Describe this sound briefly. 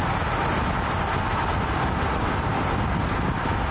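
Steady driving noise of a car on the road: a low engine and tyre rumble with a rushing hiss over it, unchanging throughout.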